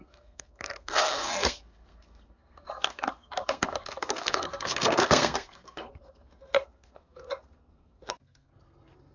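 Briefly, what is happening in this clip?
A plastic label being peeled and torn off a PET drink bottle by gloved hands, with sharp crackles of the plastic.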